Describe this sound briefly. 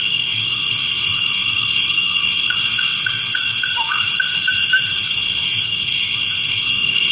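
Steady, high insect chorus, as of a forest ambience.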